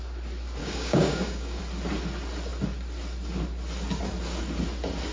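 Cardboard packing being handled and pulled out of a shipping box, with one sharp knock about a second in and a few lighter knocks after it, over a steady low hum.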